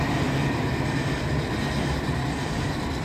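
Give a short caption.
Bus engines running at close range as buses idle and move off.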